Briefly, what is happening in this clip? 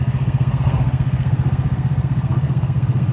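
Farm tractor engine idling steadily.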